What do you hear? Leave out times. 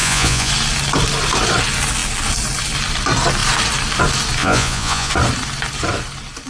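Fried rice sizzling in a stainless steel pan while a spatula stirs it, scraping and knocking against the metal in frequent sharp clicks.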